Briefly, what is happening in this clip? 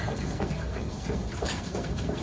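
Water dripping onto wet patio paving.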